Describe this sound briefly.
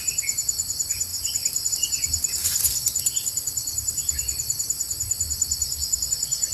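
Steady, shrill insect chorus with a continuous high whine.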